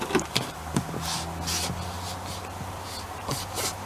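A hand rubbing and pressing a sticker flat onto a cabinet door: a few short scuffing strokes and light taps, over a steady low hum.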